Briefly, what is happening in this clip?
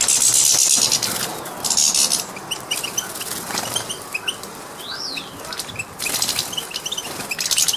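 European goldfinches at a seed feeder: repeated short flurries of wing flutter as birds land, squabble and take off, with light twittering calls between them.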